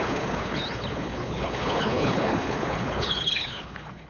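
Water ambience, a steady wash like waves, fading in and out, with a few faint high chirps about a second in and again near the end.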